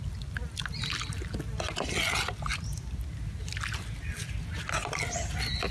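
A spoon stirring potato sticks in a clay pot of water: water sloshing and swishing, with scattered sharp clicks and knocks.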